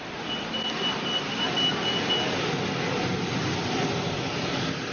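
A shop's anti-theft security gate beeping: a high tone in quick pulses for about two seconds, starting about half a second in. Under it, a steady rush of background noise that swells over the first few seconds.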